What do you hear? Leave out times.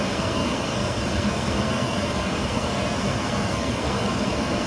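Steady whoosh of a Skoda Fabia's cabin heater blower, with the 1.0-litre three-cylinder engine idling underneath. With the blower on at idle the coolant temperature falls, which the owner puts down to a poor thermostat.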